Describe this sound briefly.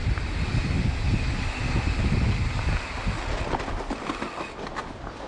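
Mountain bike rolling over rough trail.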